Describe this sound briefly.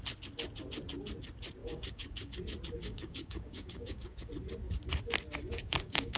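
Guinea pig chewing celery.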